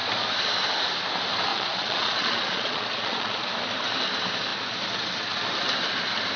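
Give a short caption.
Several model railway trains running at once on the track, their motors and wheels making a steady, even rushing noise.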